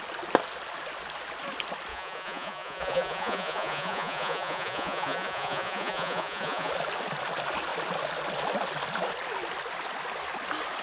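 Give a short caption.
Shallow rocky stream running over stones: a steady rush of water, with a few sharp clicks.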